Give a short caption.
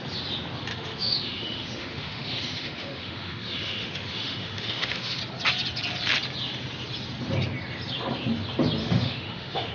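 Small birds chirping, many short calls throughout.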